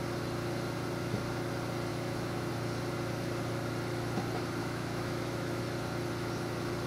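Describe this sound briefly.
A steady machine hum made of a low drone and a few constant tones.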